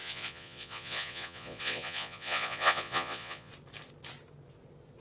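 Foil Pokémon booster pack wrapper crinkling and being torn open: a dense crackling that dies away about four seconds in.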